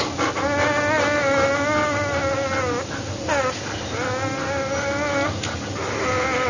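A dog whining in three long, drawn-out, wavering high calls, the last one cut short.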